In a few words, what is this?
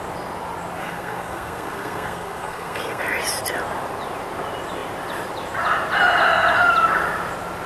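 rooster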